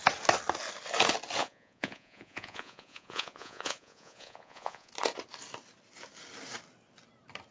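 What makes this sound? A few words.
packaging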